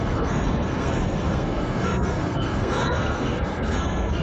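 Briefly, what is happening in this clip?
Birds calling again and again, short falling calls, some harsh and caw-like, over a steady faint outdoor hiss.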